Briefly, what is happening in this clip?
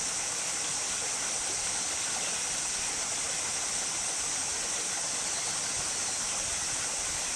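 Shallow rocky stream running steadily over stones and small ledges, an even rushing hiss that never changes.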